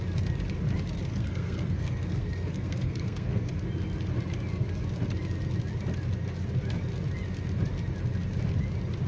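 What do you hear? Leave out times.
Steady low rumble and tyre hiss of a car driving on a wet road, heard from inside the car, with scattered light ticks throughout.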